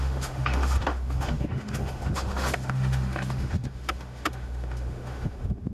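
Low, steady rumble of a B-2 Spirit stealth bomber's four turbofan engines as it flies overhead, with short sharp sounds scattered on top of it.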